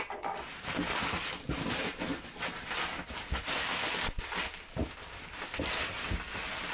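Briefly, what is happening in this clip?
Bubble wrap crinkling and rustling as it is pulled and peeled away from a cardboard box, with scattered sharp crackles and a few light knocks of the box against the table.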